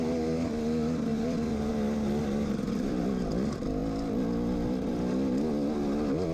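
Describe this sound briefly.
2011 KTM 300 two-stroke single-cylinder dirt bike engine running under way on a trail ride, its pitch wavering as the throttle works.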